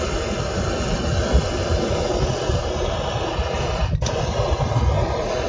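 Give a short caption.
Wind buffeting the microphone.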